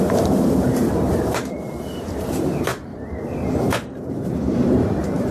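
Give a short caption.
Hatchet chopping into a skinned sheep's head on stone paving: five sharp blows at uneven intervals, splitting the skull open to get at the brain.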